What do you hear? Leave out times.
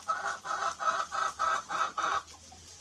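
Chickens clucking while foraging.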